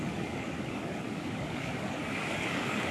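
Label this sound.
surf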